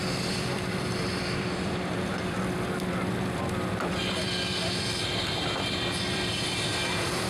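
Advance Rumely steam traction engine running with a steady low mechanical hum and a few light clicks; a higher hiss comes in about three and a half seconds in.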